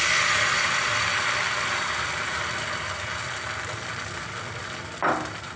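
Thin rice-flour and milk batter sizzling on a hot, oil-brushed nonstick frying pan. The sizzle fades steadily as the thin crepe sets. A single short knock about four and a half seconds in.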